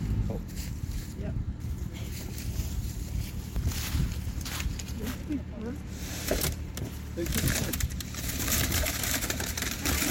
Sound effects > Objects / House appliances
FOLYMisc-Samsung Galaxy Smartphone, CU Tree Wrapper Nicholas Judy TDC
A tree wrapper.